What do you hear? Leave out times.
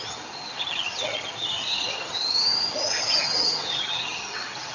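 Red-whiskered bulbuls singing.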